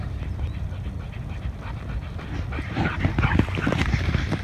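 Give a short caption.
Dog panting and running past close by.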